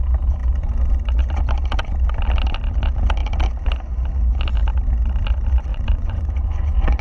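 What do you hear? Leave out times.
Heavy wind rumble on the action camera's microphone during a fast mountain-bike descent of a dirt trail. The bike's frame and parts rattle.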